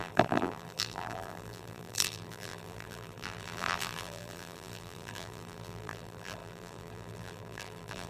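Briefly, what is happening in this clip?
Wooden spatula stirring sauce in a nonstick pan, scraping and tapping against the pan.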